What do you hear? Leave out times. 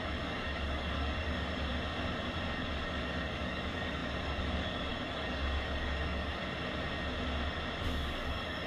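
MiG-15 jet engine running steadily: a constant whine made of many steady tones over a heavy low rumble, with no rise or fall in pitch.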